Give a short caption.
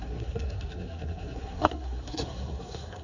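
Cabin noise of a moving 1986 Opel Corsa A.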